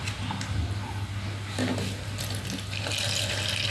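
Water poured from a plastic jug into a plastic bowl of chocolate drink powder, a steady splashing hiss that starts about three seconds in. Before that, only faint handling clicks.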